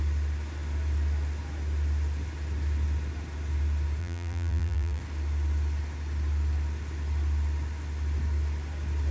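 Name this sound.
bell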